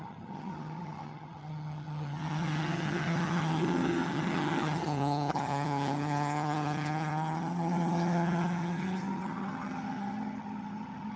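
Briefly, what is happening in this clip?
Peugeot 106 rally car's engine revving hard under full throttle, its pitch climbing and dropping repeatedly with gear changes and braking for bends.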